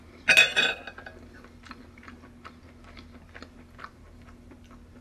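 Close-miked chewing: soft, wet mouth clicks and smacks at an uneven pace, after one brief louder burst about half a second in.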